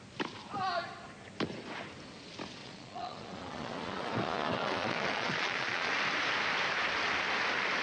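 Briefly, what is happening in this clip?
Tennis ball struck back and forth by racquets on a grass court.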